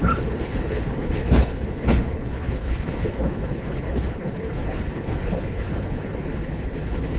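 Ansaldo-Sirio low-floor tram heard from inside the passenger car while running along the track: a steady low rumble of wheels and running gear, with a sharp knock about a second in and a weaker one shortly after.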